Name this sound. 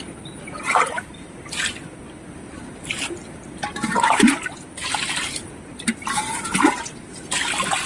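water splashing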